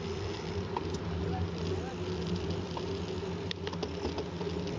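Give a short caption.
Steady rumble of a bicycle ride on city asphalt picked up by an action camera riding along: tyre noise and wind on the microphone.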